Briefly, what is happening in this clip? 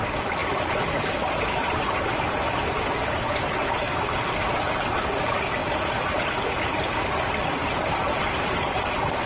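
Shallow forest stream flowing over rocks, a steady, unbroken trickle and rush of water.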